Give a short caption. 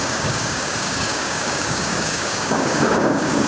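Heavy rain pouring steadily in a severe thunderstorm.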